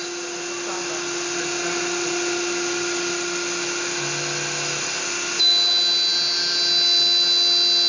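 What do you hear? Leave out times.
CNC router spindle cutting circular holes into a wooden sheet, with its dust extraction running.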